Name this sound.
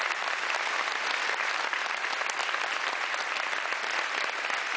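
applause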